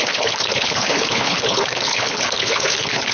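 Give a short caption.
Bird Girl garden fountain running: water bubbling up in the two shallow bowls held in the statue's hands and trickling over their rims, a steady trickle with many small splashes.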